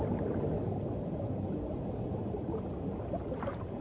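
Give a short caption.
Underwater ambience: a steady low rumbling wash with occasional soft gurgles and clicks scattered through it.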